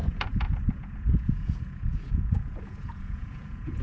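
Small waves slapping the hull of a small fishing skiff: a run of irregular low thumps, with a few short sharp clicks from things being handled in the boat.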